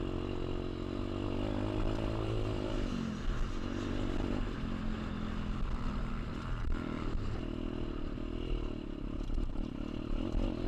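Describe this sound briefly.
Pit bike engine revving up and backing off over and over as it is ridden around a dirt motocross track.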